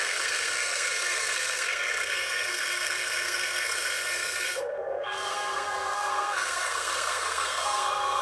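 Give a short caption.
Radio-controlled excavator's electric motors and gearboxes whining steadily as it digs.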